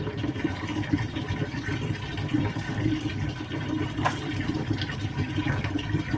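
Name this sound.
running water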